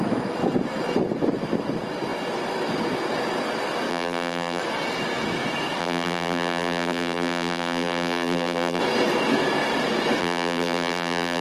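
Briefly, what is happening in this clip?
Avanti West Coast Class 390 Pendolino electric train running past on the platform line: a steady rumble of wheels on rail under several high steady tones.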